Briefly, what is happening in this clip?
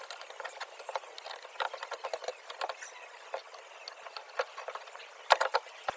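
Scattered light clicks, taps and rubbing from hands handling a refrigerator's metal door frame and its foil-covered panel.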